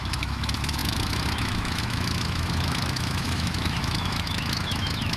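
Light aircraft engine idling steadily, with a constant crackling hiss over it.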